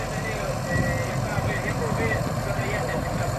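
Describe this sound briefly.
Case Magnum 310 tractor's six-cylinder diesel engine running steadily.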